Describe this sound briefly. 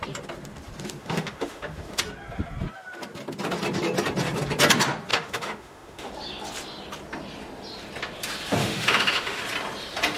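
Irregular clicks, knocks and rustling from hands dismantling an old gas stove.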